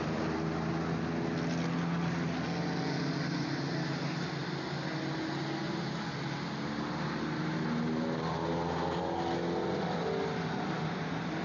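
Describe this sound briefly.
Vintage racing cars running on a road course, engines revving as they accelerate past one after another.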